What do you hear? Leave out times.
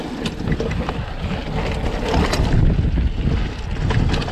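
Wind buffeting the microphone over the steady rumble of knobby tyres rolling on a dirt trail as a Polygon Premium hardtail mountain bike is ridden at speed, with frequent sharp clicks, knocks and rattles from the bike over bumps and roots.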